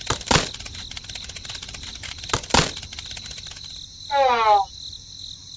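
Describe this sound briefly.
Insects chirping steadily.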